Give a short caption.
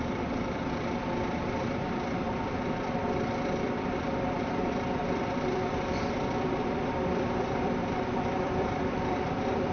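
Slow-moving heavy-haul rig of multi-axle modular trailers and diesel tractor trucks.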